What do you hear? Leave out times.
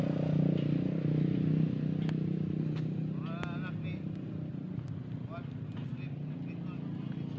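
A motor vehicle's engine running.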